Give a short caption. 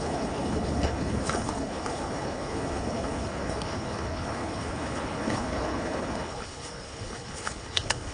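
A steady buzzing hum.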